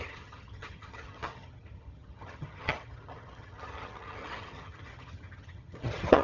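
Scattered knocks and clatter of kitchen cabinet doors and their contents being opened and rummaged through by a toddler, with one sharp knock about two and a half seconds in and the loudest clatter near the end.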